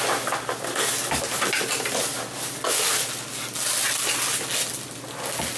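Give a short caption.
A cardboard shipping box being opened by hand: irregular scraping, tearing and rustling of cardboard and packing.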